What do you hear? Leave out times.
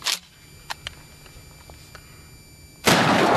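A few small clicks.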